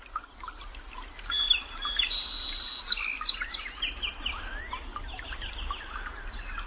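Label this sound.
birds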